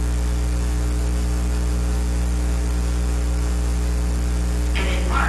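Steady electrical mains hum in the church's recording and sound-system feed, low and unchanging, during a pause in speech. A woman's voice starts speaking again about five seconds in.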